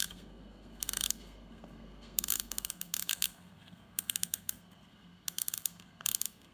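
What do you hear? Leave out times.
A spring-loaded machined metal mechanism clicking as its central shaft is turned by hand.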